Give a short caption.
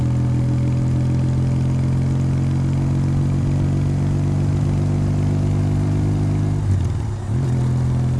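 Kawasaki W800's air-cooled 773 cc parallel-twin through its stock exhaust, running at low revs.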